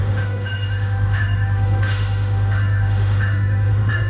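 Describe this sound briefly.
Metrolink EMD F125 diesel locomotive approaching and passing close, its engine drone growing steadily louder and rising slightly in pitch. A bell rings in quick even strokes throughout.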